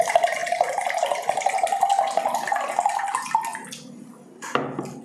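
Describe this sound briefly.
Juice poured from a plastic pitcher into a glass mug, the pitch of the pour rising slightly as the mug fills.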